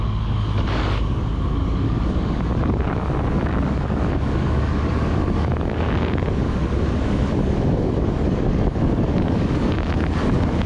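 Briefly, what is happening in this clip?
BMW R1200GS Adventure's liquid-cooled boxer-twin engine running at road speed, its pitch drifting gently up and down, under steady wind rushing over the microphone.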